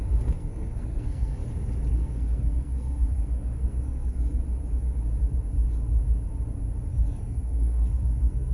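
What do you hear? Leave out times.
Low, steady rumble of a car's engine and tyres heard from inside the cabin while driving.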